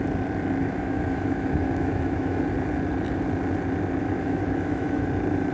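A motor running steadily at one constant pitch, a continuous drone over a low rumble.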